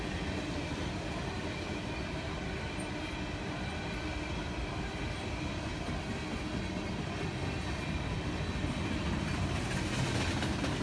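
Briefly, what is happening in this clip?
Freight train of coal hopper cars rolling past, a steady rumble and clickety-clack of steel wheels on rail with a faint steady whine.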